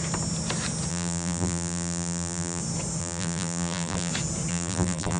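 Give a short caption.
Knife chopping tomatoes on a plastic cutting board: irregular sharp taps of the blade striking the board. A steady low hum and a steady high hiss run underneath.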